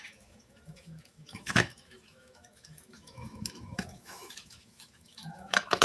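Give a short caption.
A few light taps and clicks, scattered and well apart, from a clear acrylic stamp block and an ink pad being handled as a congratulations stamp is inked.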